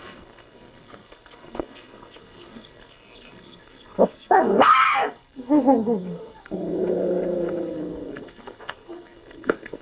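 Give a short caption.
Young standard poodle puppies crying.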